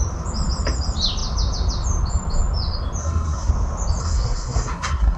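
Small garden songbirds singing and chirping in quick runs of high-pitched notes, over a steady low rumble.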